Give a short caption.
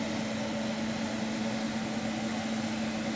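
Kitchen exhaust fan running with a steady hum and a low steady tone.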